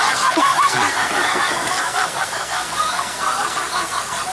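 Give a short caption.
Canned audience laughter.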